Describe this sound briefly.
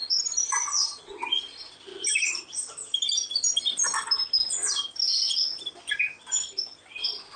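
Domestic canaries chirping and singing in bursts of quick high trills and calls, separated by short pauses, with a few sharp ticks among them. A faint steady low hum runs underneath.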